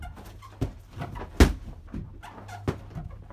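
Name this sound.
punching bag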